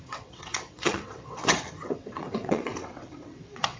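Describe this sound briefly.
Hard plastic clicking and tapping from a toy attack helicopter being handled, its parts knocked and fitted together.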